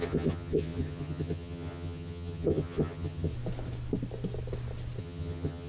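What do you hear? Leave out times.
Soft, irregular patting of a round ink blender brush dabbing blue ink onto cardstock, a few taps louder than the rest.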